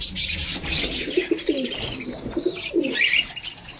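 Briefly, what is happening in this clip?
Caged budgerigars and cockatiels chattering and calling: a steady high warble, louder calls now and then, and a few lower calls in between.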